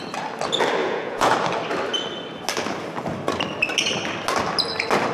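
Badminton rackets striking the shuttlecock in a doubles rally: about five sharp hits, each echoing in a large sports hall, with shoes squeaking briefly on the court floor between them.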